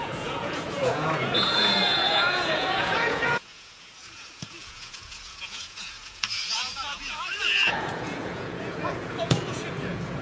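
Football-match sound: spectators talking and calling out, a long referee's whistle blast about one and a half seconds in, then a quieter stretch with a few dull knocks, and a single sharp kick of the ball near the end.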